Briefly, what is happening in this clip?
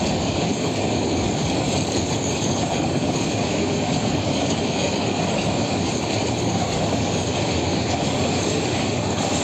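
Container flat wagons of a freight train rolling past close by.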